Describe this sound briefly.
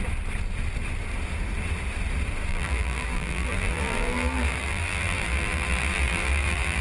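A 2012 Jeep driving on a gravel road, heard from a hood-mounted camera: a steady low wind rumble on the microphone over engine and tyre noise.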